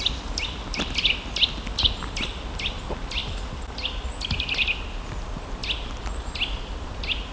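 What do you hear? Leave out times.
Eurasian nuthatch calling.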